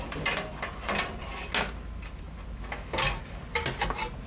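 Irregular sharp clicks and light rattles of plastic power connectors and cable bundles being handled and pushed into place at a hard disk inside a desktop computer case.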